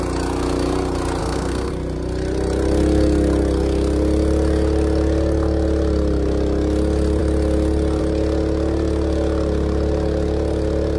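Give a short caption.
Honda GX200 single-cylinder four-stroke engine driving a ketinting long-tail propeller, running steadily under way with the boat at speed.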